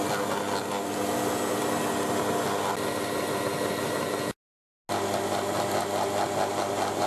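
Stand mixer's motor running steadily, its dough hooks kneading panettone dough in a stainless steel bowl. The sound drops out completely for about half a second past the middle, then carries on.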